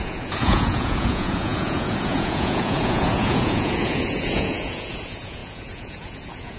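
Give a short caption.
Sea surf breaking and washing up a sandy beach, with wind rushing on the microphone. The wash swells and eases in slow surges.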